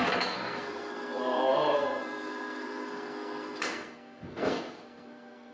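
1995 Cummins 12-valve diesel engine running loud, then shutting off about half a second in. A steady hum remains, with a brief voice and a sharp click followed by a short scuff about four seconds in.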